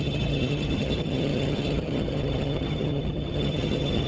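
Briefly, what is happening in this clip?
Wind rushing over the camera microphone on a hang glider in flight: a steady, loud low rumble of buffeting airflow.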